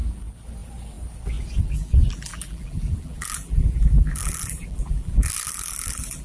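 Handling noise as a bamboo fishing rod is lifted and moved. Irregular knocks and bumps sit close to the microphone, with a few short rushes of rustling noise between about three and five and a half seconds in.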